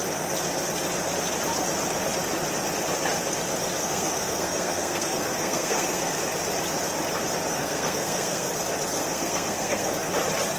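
Steady mechanical drone of a fishing boat's engine running, with a continuous wash of noise.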